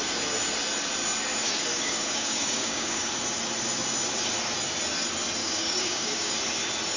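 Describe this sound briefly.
Xerox DocuColor 250 colour laser printer running.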